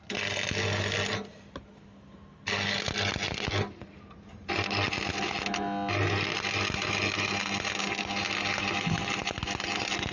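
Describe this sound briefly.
Electric arc welding on the cylinder head of a Renault Clio 3 1.5 dCi diesel engine, working on a part stuck in the head to free it. The arc crackles in three runs with a steady hum underneath.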